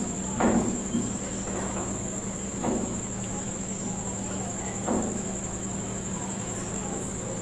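A cricket trilling steadily at a high pitch over a faint low hum, with three short scrapes of a marker drawing on a whiteboard, about a half, two and a half and four and a half seconds in.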